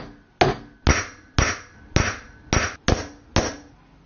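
Ball-peen hammer striking copper sheet on a steel bench block: eight sharp, evenly paced strikes about two a second, each with a brief metallic ring. The strikes dimple the copper into a hammered texture.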